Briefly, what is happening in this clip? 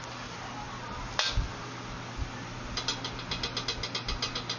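Metal ladle knocking and scraping against a wok while fried rice is served out onto a plate.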